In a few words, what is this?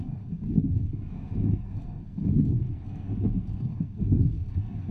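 rowing shell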